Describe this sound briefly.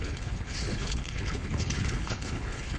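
Mountain bike ridden over a rough, rocky dirt trail: wind rushing over the camera microphone, with the bike rattling and clattering over rocks throughout.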